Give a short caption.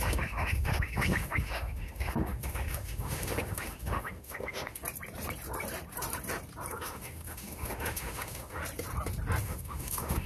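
A flock of Coturnix quail in a cage chattering with runs of quick, repeated chirps, among scattered clicks and knocks.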